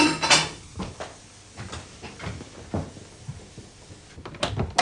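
Wooden door being handled: two sharp clicks close together just after the start, soft scattered thuds in the middle, and another quick cluster of clicks and knocks near the end.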